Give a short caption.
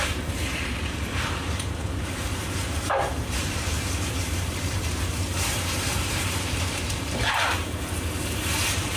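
Rice vermicelli stir-frying in a wok, sizzling, while a spatula scrapes and knocks against the pan in a dozen or so irregular strokes. A steady low hum runs underneath.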